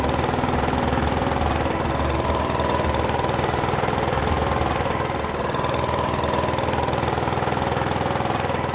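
Small inboard engine of a wooden passenger boat running steadily at constant speed on floodwater.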